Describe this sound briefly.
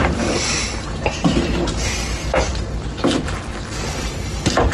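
Wooden spoon stirring shrimp and onions in a thick cream sauce in a cast-iron skillet.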